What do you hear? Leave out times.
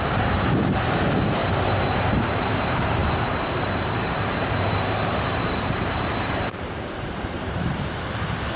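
Boeing 737-400 jet engines (CFM56 turbofans) whining steadily at taxi power.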